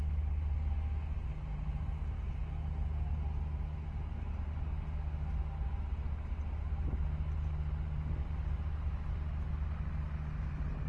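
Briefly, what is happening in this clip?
Deep, steady low drone of an ultra-large container ship's engines as the ship passes close alongside.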